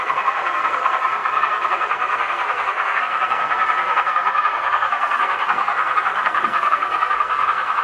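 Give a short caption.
H0e narrow-gauge model train running along the layout track.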